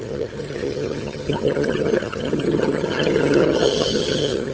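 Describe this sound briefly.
Scuba diver breathing through a regulator underwater.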